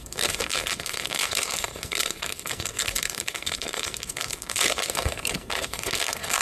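Foil wrapper of a 2020 Panini Chronicles baseball card pack being crinkled and torn open by hand: a dense, irregular crackling rustle of the foil.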